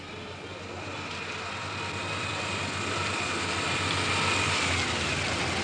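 A car approaching on a wet road, its engine and tyre noise growing steadily louder, with a faint whining tone that dips slightly in pitch near the end as it draws close.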